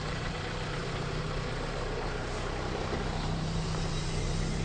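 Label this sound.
car engine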